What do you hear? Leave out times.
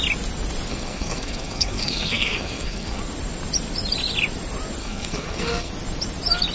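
A steady high-pitched insect drone.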